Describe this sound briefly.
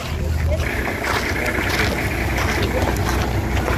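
Wind rumbling on the microphone, with faint voices of people talking in the distance.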